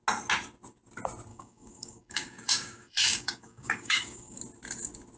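3D-printed plastic parts clicking and knocking against each other as they are handled and fitted together by hand: irregular short, sharp clicks and taps.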